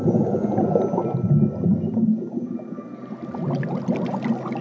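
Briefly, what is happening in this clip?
Underwater-style ambient soundtrack: a low, swelling drone with gurgling.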